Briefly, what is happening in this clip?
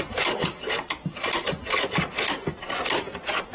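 Rapid, irregular clicking and rubbing as the yellow push cable of a drain inspection camera is fed by hand into the pipe.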